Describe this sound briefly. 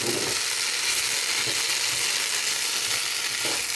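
Raw eggs being beaten with a fork in a ceramic bowl: rapid clicking strokes in several bursts with short pauses.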